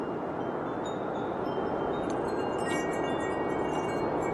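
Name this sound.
chimes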